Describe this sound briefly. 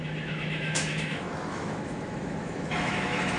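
Steady hum and hiss of a ship's interior machinery and ventilation.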